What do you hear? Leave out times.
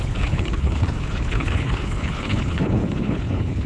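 A mountain bike rolling down a dirt trail, picking up speed.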